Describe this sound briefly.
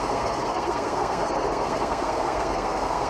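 Small rocky waterfall spilling into a pond: steady, even splashing of running water.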